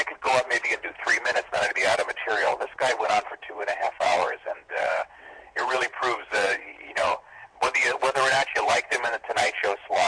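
Continuous conversational speech from a radio interview: men talking, with no other sound.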